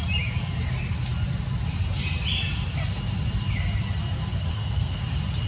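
Steady high-pitched drone of insects, with a few short high chirps scattered through it and a constant low rumble underneath.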